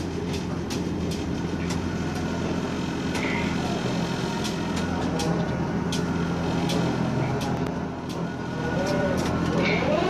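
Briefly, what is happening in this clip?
Tower crane hoist running with a steady low hum while lifting a load on its cable, with scattered sharp clicks.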